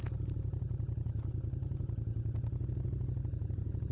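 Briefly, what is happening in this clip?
Yamaha MT-07's parallel-twin engine running under way.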